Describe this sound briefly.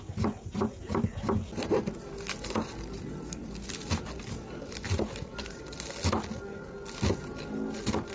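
Kitchen knife chopping iceberg lettuce on a cutting board.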